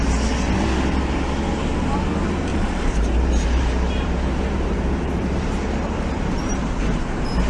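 Steady road noise heard from inside a moving car's cabin: a constant low rumble of engine and tyres with a haze of traffic noise over it.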